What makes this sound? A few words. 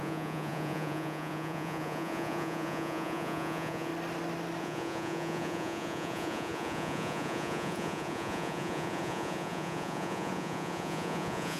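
drill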